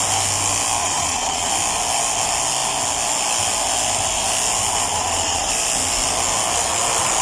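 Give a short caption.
Electric dog clippers running steadily as they shave a Maltese terrier's coat: a low hum under a steady hiss, the hum fading and returning a few times as the blade moves through the fur.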